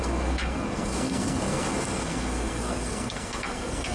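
Batter hissing and sizzling on hot cast-iron bungeoppang (fish-bread) molds, with a few sharp metallic clicks from the hinged molds being handled, several near the end.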